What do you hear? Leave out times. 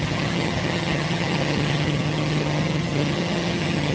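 Steady traffic on a busy city road: the engines of passing jeepneys, cars and motor scooters running in a constant low rumble.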